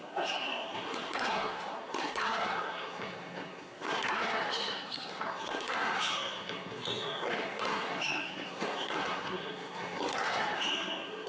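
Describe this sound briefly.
Squash rally.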